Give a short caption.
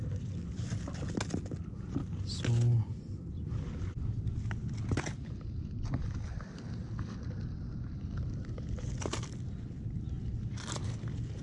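Stones and pebbles knocking and clattering as rocks on a rocky shore are turned over by hand. Short sharp clicks come scattered and irregular over a steady low background noise.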